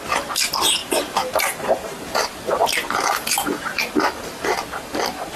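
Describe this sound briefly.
Close-up chewing and wet lip smacking of a person eating luchi dipped in mutton curry by hand.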